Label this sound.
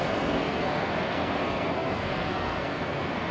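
jet engine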